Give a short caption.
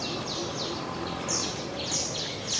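Birds chirping.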